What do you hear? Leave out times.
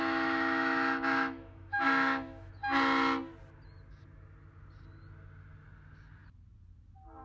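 Three-chime locomotive air horn (1992 Leslie RSL3LR) blowing a chord.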